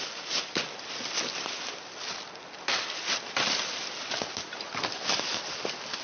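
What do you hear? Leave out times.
A hatchet chopping into a fallen log.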